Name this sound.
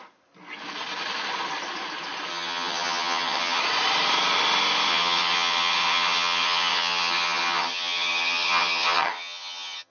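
electric drill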